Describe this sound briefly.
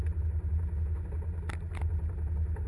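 Can-Am 1000 quad's V-twin engine running steadily at low speed as the ATV rides over a rough track, a deep rumble throughout.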